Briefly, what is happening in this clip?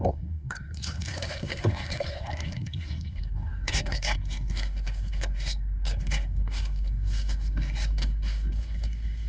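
Jetboil canister gas stove running under its cup, heating water.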